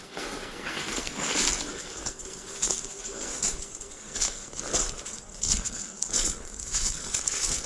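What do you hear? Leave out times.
Footsteps crunching and swishing quickly through dry leaf litter and brush, with irregular rustles and knocks as the walker pushes through the undergrowth behind a tracking dog on a long lead.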